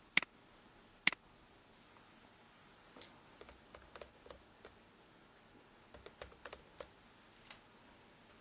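Two sharp computer mouse clicks about a second apart, then two runs of quieter keystrokes on a computer keyboard as a word is typed.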